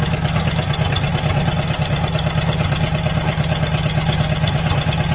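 Ford flathead V8 engine of an old farm irrigation pump unit idling steadily with a fast, even beat. The owner reckons it has a couple of valves stuck open.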